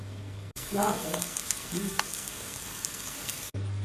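Halloumi slices sizzling in oil in a frying pan, a steady hiss with fine crackles, starting suddenly about a second in and cutting off shortly before the end.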